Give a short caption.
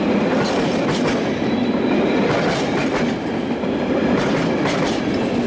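Long freight train of empty flat wagons rolling past at close range: a steady rumble and rattle, with wheelsets clacking over the rail joints in a regular, repeating rhythm.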